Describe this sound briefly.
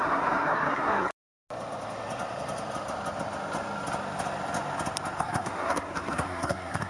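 1938 DKW F7's 692 cc two-cylinder two-stroke engine idling steadily with a rapid, even putter.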